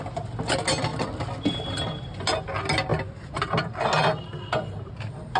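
Metal lid, crossbar and hand-crank gearing of a traditional wooden-bucket kulfi churn being fitted and worked: irregular metallic clanks and clicks, with a longer scrape about three and a half seconds in.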